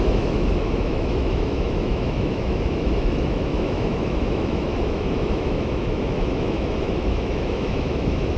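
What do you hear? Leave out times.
Steady wash of sea surf, with wind rumbling on the microphone.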